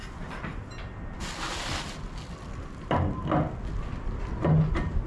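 Metal parts handled and clinking as a clutch pulley is slid onto a small engine's output shaft. There is a soft scraping rustle about one and a half seconds in, then a few short knocks in the second half as the clutch seats on the shaft.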